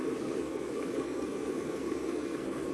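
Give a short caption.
Car engine and road noise heard from inside a moving car, a steady rumble.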